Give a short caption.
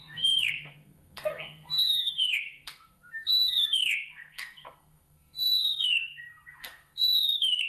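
White-rumped shama singing loudly in separate whistled phrases. Repeated falling whistles come first.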